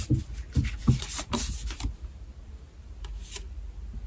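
Tarot cards being handled and shuffled, quietly: a run of short card rustles and clicks in the first two seconds, then one brief brush about three seconds in.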